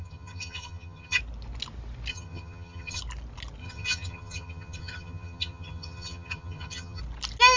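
Close-up chewing and biting into raw cucumber and sour pig's feet: an uneven run of small wet clicks and crunches.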